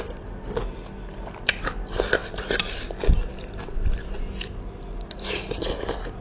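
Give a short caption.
Close-miked eating sounds: chewing and slurping spicy noodles, broth and chewy tapioca balls (bakso aci), with a metal spoon clicking against a ceramic bowl.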